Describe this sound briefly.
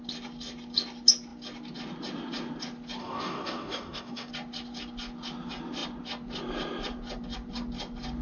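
Rapid small metal clicks and rasping as a wrench works a rusty nut along a tractor brake rod clamped in a bench vise.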